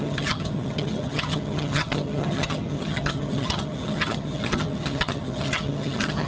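Playing cards dealt one by one face down onto a wooden table, a run of quick card slaps about two to three a second, kept up in a steady rhythm.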